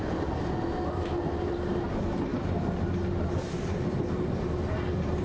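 Electric commuter train running at speed, heard from the driver's cab: a steady rumble of wheels on the track with a few clicks over rail joints and a steady hum.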